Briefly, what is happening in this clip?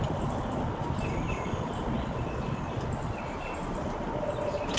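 Outdoor garden ambience.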